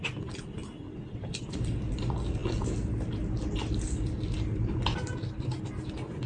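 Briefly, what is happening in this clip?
Close-miked eating: wet chewing and biting with many small mouth clicks as a man eats pizza and fried chicken.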